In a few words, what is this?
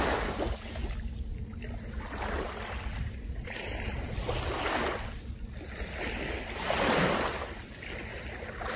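sea waves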